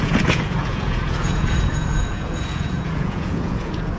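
Cycle rickshaw passing close, its frame and wheels rattling and squeaking over a steady wash of street noise, with a few sharp clicks in the first second.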